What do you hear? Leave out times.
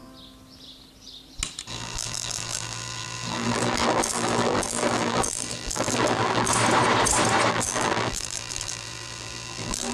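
A homemade machine built from a washing machine, its motor running with a hum and a fast rattling clatter from a rigged bar of scissor blades.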